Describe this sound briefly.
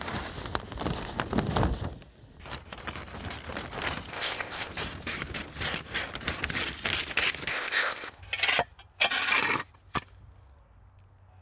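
Kraft paper crinkling and rustling as it is handled and cut with scissors, a dense run of crackles and snips.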